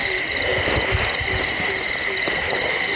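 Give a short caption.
Night chorus of insects and frogs.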